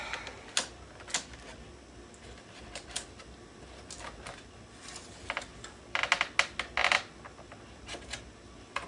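Light clicks and taps of thin wooden sticks and gussets knocking against the blocks of a wooden rib jig as a glued wing rib is worked loose from it, with a quick run of sharper clicks a little after six seconds in.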